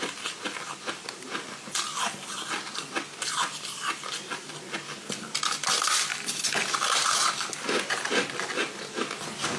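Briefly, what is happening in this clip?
Biting and crunching of a crumbly block of frozen sweet ice, with dense crackling as pieces are broken off and chewed.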